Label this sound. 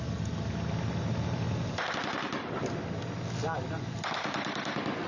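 gunfire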